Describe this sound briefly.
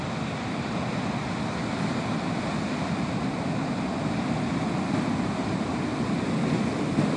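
Ocean surf.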